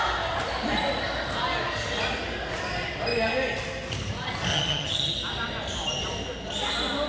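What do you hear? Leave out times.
Pickleball paddles striking plastic balls, with sharp irregular pops and the balls bouncing on the hardwood floor. Many players' voices chatter underneath, all echoing around a large gym.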